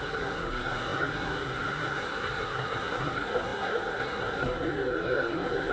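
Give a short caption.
Nissan Almera GTI rally car's 2.0-litre four-cylinder engine heard from inside the car, driven hard, its revs climbing in several pulls with drops between them at the gear changes, over steady road and wind noise.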